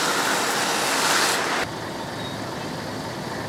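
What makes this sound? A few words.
ambient noise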